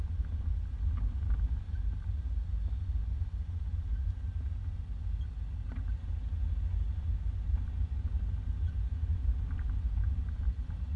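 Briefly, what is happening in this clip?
1991 Isuzu Trooper driving along a sandy dirt two-track, heard from inside the cab: a steady low rumble of engine and tyres, with a few faint knocks and rattles.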